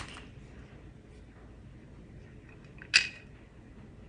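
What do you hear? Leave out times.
A series of short rustling, squeaky rubbing sounds, with pauses between them, as coloured foam pieces are handled and pressed into the holes of a foam toy tree.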